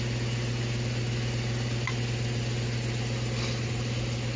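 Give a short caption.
A steady mechanical hum, like a small engine or motor running at an even speed, goes on throughout; its source is not seen. Over it come a few sharp metal clicks and taps.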